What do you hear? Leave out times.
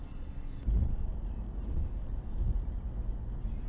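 Steady low rumble of car road and engine noise inside a moving car, picked up by a dashcam.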